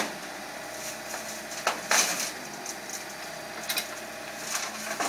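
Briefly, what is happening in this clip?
Mini excavator's diesel engine running steadily under load.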